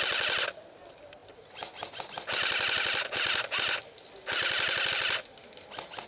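AK-pattern airsoft rifle firing short full-auto bursts, a rapid even rattle of shots. About five bursts of half a second to a second each, with short pauses between; one ends just under half a second in and the last runs on at the end.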